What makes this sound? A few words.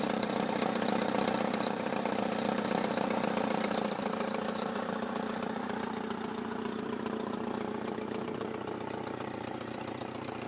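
engine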